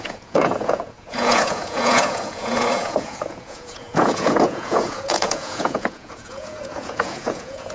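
Stiff monofilm sail panel crinkling and rustling as it is handled and slid into place under a sewing machine's presser foot, with a quick run of sharp clicks about five seconds in.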